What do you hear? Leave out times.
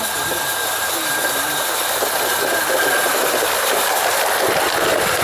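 Small live-steam garden-railway locomotive approaching along the track.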